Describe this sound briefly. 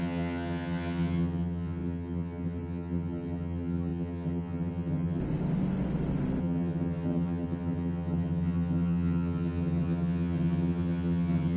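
Mercedes-Benz OM 457 LA straight-six diesel of an articulated city bus running steadily.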